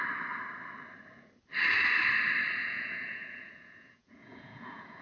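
A man breathing slowly and deeply through his nose, close to the microphone: three long airy breaths, the middle one starting about one and a half seconds in being the strongest, the last one faint.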